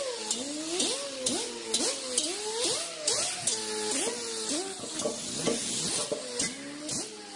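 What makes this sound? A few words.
abrasive disc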